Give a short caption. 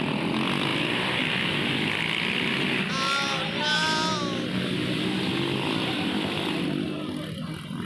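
Small motorcycle engines running loudly and steadily.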